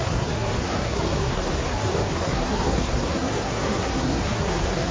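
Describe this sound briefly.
Water rushing and churning as it pours out under a partly opened steel sluice gate of a river barrage, a loud, steady wash of noise.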